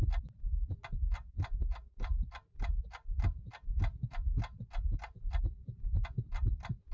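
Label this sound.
ticking soundtrack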